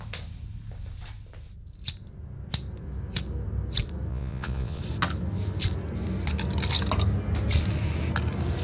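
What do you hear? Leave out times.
Small objects being handled and set down on a table: a scattered run of sharp clicks and knocks, over a low rumble that swells steadily louder.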